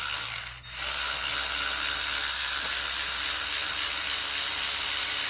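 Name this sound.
ratchet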